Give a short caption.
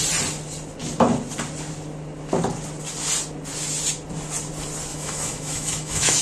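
Long thin wooden rolling pin rolling yufka dough on a floured table: soft rubbing with a few light knocks as it is pressed and rolled.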